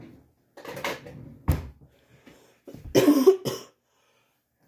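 A person coughing: a rough burst about a second in, then two harder coughs about three seconds in. A single sharp knock comes between them.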